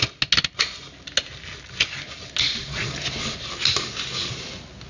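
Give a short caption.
Plastic clicks from a cheap 200 W H200 hot-staple plastic welder gun being handled and its trigger pressed.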